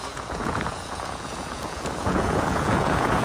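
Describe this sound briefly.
Wind buffeting the phone's microphone on a moving scooter, over the scooter's running and road noise.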